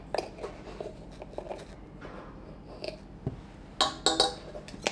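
Scattered light clicks and taps as a glass salt jar's lid is screwed on and metal measuring spoons are handled, with a sharper cluster of ringing metal clinks about four seconds in and another just before the end.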